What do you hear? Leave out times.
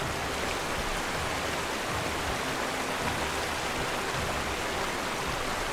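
Steady rush of a shallow mountain stream running fast over rocks.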